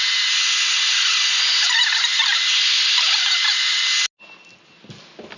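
Handheld hair dryer blowing hot air onto a car's rear badge to soften the adhesive: a loud, steady rush of air with a thin high whine. It is switched off suddenly about four seconds in, followed by faint small handling sounds.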